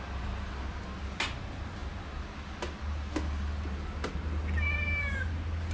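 Domestic tabby-and-white cat gives one short meow, falling slightly in pitch, about four and a half seconds in, over a low steady rumble and a few soft clicks.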